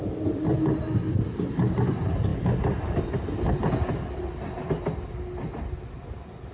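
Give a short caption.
Stadler Tango light-rail tram-train passing over a level crossing, its wheels clacking over the rail joints.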